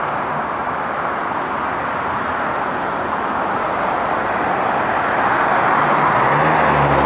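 Road traffic on a busy multi-lane city street: a steady rush of passing cars that grows louder in the second half. Near the end a nearby vehicle's engine hum comes through.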